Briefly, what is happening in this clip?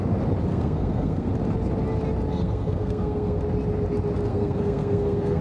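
Cabin noise of an Airbus A320 with CFM56 engines heard from a window seat over the wing on short final and landing: a steady rush of airflow and engine hum with a single tone sliding slightly lower in pitch.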